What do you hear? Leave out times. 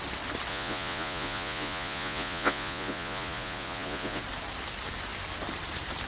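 Steady rain falling and pattering on a hard surface: an even hiss. Now and then a single louder drop lands close by, about half a dozen times.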